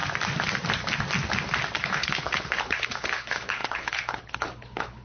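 Audience applauding, a dense patter of many hands that thins out to a few scattered last claps near the end.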